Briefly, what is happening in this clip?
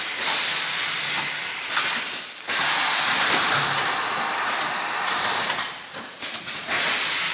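Automatic atta flour packing machine line running.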